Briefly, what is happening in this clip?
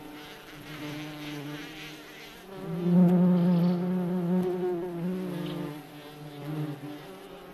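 Bumblebees buzzing in flight, a low droning hum that swells loud and fades again several times as they fly close past and away.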